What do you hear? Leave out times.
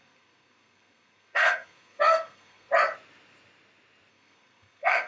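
A dog barking.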